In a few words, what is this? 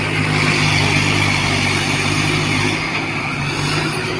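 diesel engine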